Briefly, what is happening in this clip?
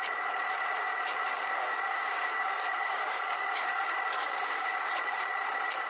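Homemade belt-driven charcoal grinder running with a steady whine, while lumps of charcoal being fed through it crackle and click.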